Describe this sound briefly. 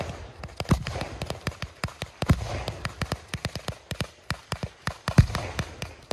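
Ground fireworks crackling: a dense, irregular stream of sharp pops from crackling stars thrown up by a row of burning fountains. At times a low rumble runs under the pops.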